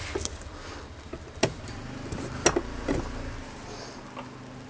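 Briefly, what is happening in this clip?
Scattered metal clicks and knocks from the motor half of a monoblock water pump being handled and seated on its cast pump casing.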